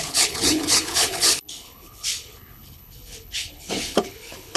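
Potato being grated on a metal box grater: quick rasping strokes, several a second, which cut off abruptly about one and a half seconds in, leaving a few faint clicks.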